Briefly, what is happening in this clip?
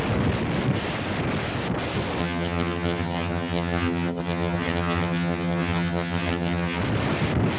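Loud, steady wind noise buffeting the microphone, with no distinct engine tone or voices standing out.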